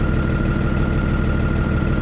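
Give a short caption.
Hino medium-duty truck's diesel engine idling steadily, with a steady high-pitched whine over the engine note. The engine is running its air compressor to build brake air pressure after ice was cleared from the air lines.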